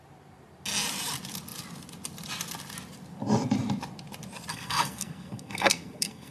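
Rustling and crinkling of a clear plastic pouch being handled and filled with makeup items, with many small clicks and knocks of the cosmetics against each other, starting about half a second in.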